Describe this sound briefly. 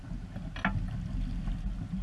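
Water rushing and splashing along a small sailboat's hull as it sails heeled over, with a steady low wind rumble. Several louder splashes come through.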